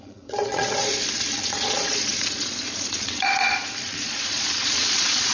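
Chopped onions tipped into hot olive oil with cumin seeds in a frying pan, starting to sizzle suddenly about half a second in and frying steadily as a spatula stirs them. A brief, louder scrape of the spatula on the pan comes about three and a half seconds in.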